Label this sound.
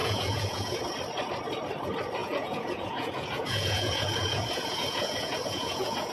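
lathe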